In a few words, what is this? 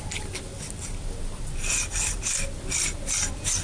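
drill chuck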